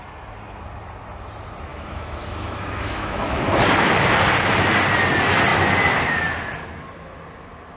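A vehicle passing by: a rush of noise swells about three seconds in and fades away near the end, with a faint whine that falls slightly in pitch as it goes.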